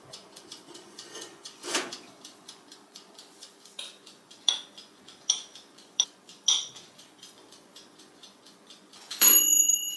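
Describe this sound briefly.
Kitchen handling sounds: a plastic bag crinkling around frozen bread, a few knocks and scrapes, and a faint steady hum from a countertop toaster oven.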